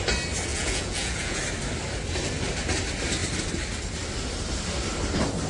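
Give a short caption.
Freight train rolling past close by: a steady low rumble with irregular sharp clicks of wheels crossing rail joints.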